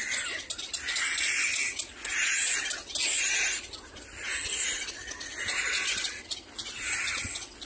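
Cormorant chicks in the nest giving hoarse, wheezy begging calls, a hissing call about once a second, loudest between two and three and a half seconds in.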